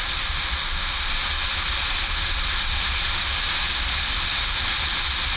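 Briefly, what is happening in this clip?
Wind rushing over an action camera's microphone, with tyre noise, as a mountain bike rolls fast down an asphalt road.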